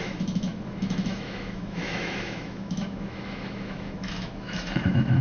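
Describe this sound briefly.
Scattered clicks of typing on a computer keyboard, a few keystrokes at a time with pauses between them.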